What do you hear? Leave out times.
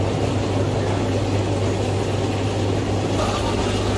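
Live-seafood tank's water pump and circulating water.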